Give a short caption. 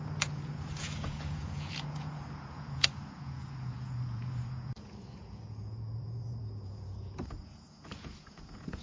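Fishing reel cranked to retrieve a jig.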